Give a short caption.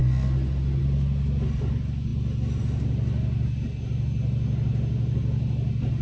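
Diesel engine of a JR Meisho Line KiHa 11 railcar running with a steady low drone.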